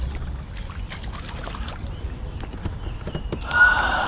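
Small knocks and handling sounds on a kayak over a low wind rumble, then near the end a loud, drawn-out groan, "ahhhhg".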